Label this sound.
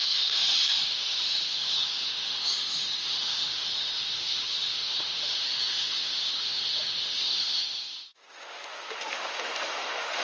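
stream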